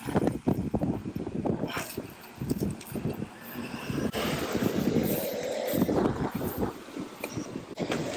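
Wind buffeting the phone's microphone: an irregular, gusty low rumble that rises and falls through the whole stretch.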